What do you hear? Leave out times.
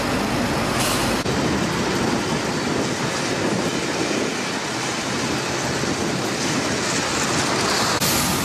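Ferrovie Appulo Lucane narrow-gauge (950 mm) train running steadily along the line.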